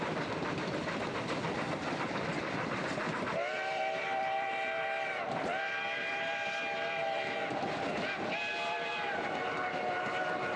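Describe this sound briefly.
Two Durango & Silverton K-36 narrow-gauge 2-8-2 steam locomotives working a passenger train past, with a dense run of exhaust chuffs and rail noise.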